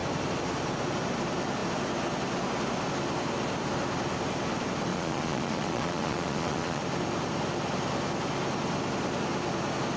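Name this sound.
engine room machinery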